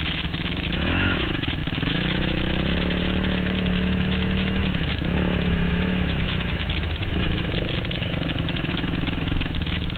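Honda CRF450X dirt bike's single-cylinder four-stroke engine running under way, its revs rising and falling with the throttle several times.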